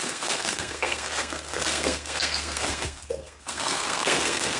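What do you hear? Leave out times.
Plastic courier mailer and air-column bubble wrap crinkling and rustling in the hands, with many short sharp crackles, as the mailer is opened and the wrapped package is pulled out.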